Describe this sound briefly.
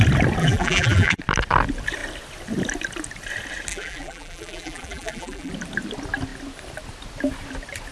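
Muffled underwater sound picked up through a GoPro's sealed underwater housing: water sloshing and swishing against it as it is moved, with a few sharp knocks and clicks of handling.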